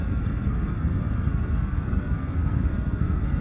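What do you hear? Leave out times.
Triumph Tiger three-cylinder motorcycle engine running under way on a gravel road.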